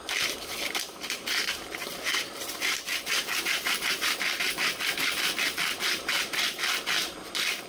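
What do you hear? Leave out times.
Hand-twisted mill grinding Himalayan pink salt over a pan of soup.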